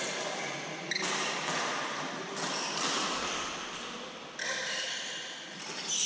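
Badminton shoes squeaking on the wooden court floor in short high squeals, with a few sharp hits, typical of rackets striking the shuttlecock, during a doubles rally.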